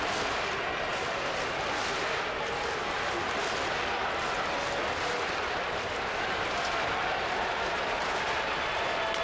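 Ballpark crowd noise, a steady din of thousands of fans with scattered claps. Near the end comes a single sharp crack, a wooden bat meeting the pitch for a ground ball.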